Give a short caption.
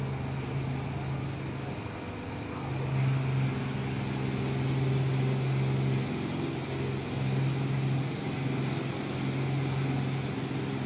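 Allis-Chalmers WD45 tractor engine running steadily at an even pitch, with a few brief dips.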